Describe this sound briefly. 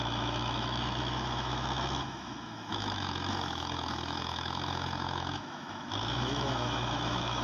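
Belarus tractor's diesel engine pulling a loaded trolley, running with a steady low drone while it works hard under the load.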